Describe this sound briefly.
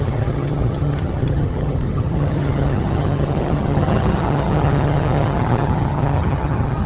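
Car driving on a road.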